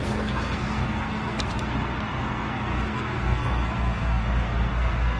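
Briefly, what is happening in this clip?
Steady low rumble and hiss of outdoor river noise.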